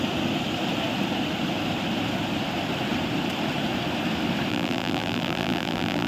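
Floodwater from an overflowing stream rushing across a submerged road and spilling over its edge: a steady, unbroken rushing noise.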